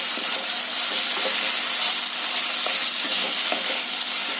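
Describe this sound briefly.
Sliced onions and capsicum sizzling steadily in a hot non-stick pan while a wooden spatula stirs them, with light scraping against the pan.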